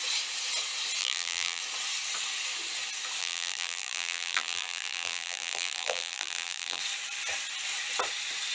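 Cubed vegetables and spice masala frying in a kadhai, sizzling steadily while a wooden spatula stirs them, with a few light scrapes and taps of the spatula against the pan.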